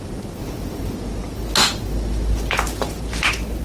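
Handling of a 1 kg bag of sugar as it is set on top of the stacked weights loading the bridge: one sharp click a little under two seconds in, then a few lighter clicks and knocks.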